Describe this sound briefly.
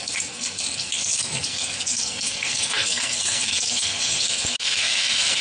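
Butter melting in hot oil in a kadai, crackling and spitting with scattered pops.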